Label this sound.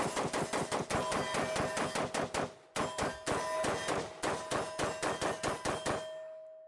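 rifle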